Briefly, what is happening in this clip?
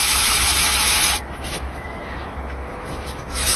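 500-grit wet-and-dry sandpaper on a wooden block, rubbed in small circles over fresh gelcoat on a fibreglass centreboard: a steady scratchy rasp.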